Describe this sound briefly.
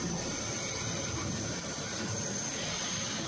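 Steam locomotive 35018, a rebuilt Bulleid Merchant Navy class Pacific, moving slowly past at close range, with a steady hiss of escaping steam and a high thin whine running throughout.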